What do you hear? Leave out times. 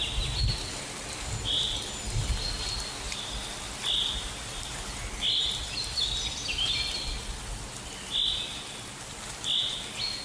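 Outdoor small-animal calls.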